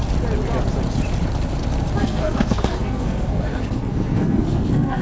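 Indistinct voices outdoors over a steady low rumble, with a few short clicks around the middle.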